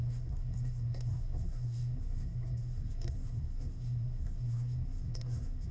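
A pen writing on paper: a run of short, faint scratching strokes as a line of words is written, over a steady low hum.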